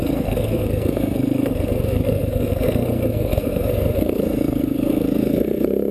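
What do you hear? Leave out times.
Enduro dirt bike engine running under load while ridden over rough ground, its revs repeatedly climbing and dropping back as it is accelerated and shifted. A few sharp knocks and clatter from the bike over rocks.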